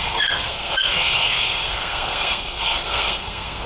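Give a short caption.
Handheld steamer wand hissing steadily as it blows steam onto an upholstered boat headrest cover to warm it and work out wrinkles, with a few short sharp pops and spits along the way.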